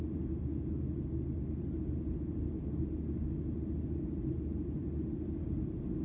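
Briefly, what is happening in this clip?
Steady low rumble of a Boeing 737-800's CFM56-7B jet engines and airflow heard inside the passenger cabin during the climb after takeoff.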